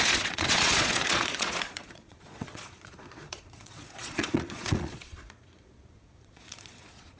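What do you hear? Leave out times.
Plastic packaging film and a plastic mailer bag crinkling and rustling as a parcel is unwrapped.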